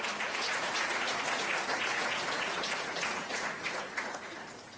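Audience applauding: a dense patter of many hands clapping that starts suddenly and fades away over the last second or so.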